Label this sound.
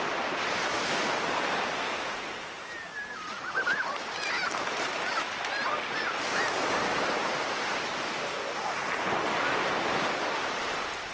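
surf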